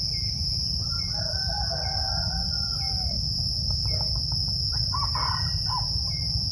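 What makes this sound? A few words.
rooster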